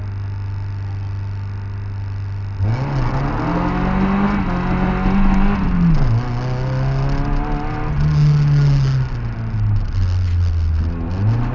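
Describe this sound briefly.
Opel Manta B engine heard from inside the cabin.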